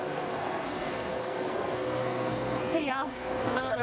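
Loud, steady blowing noise from air-handling machinery with a faint steady hum in it. A woman starts talking near the end.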